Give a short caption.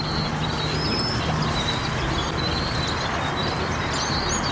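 A flock of rusty blackbirds calling from a tree.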